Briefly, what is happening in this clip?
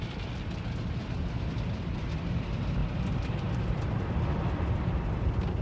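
Automatic tunnel car wash scrubbing the car with soapy cloth wraps across the windshield, roof and side windows, heard from inside the cabin: a loud, steady wash of brushing and spraying noise.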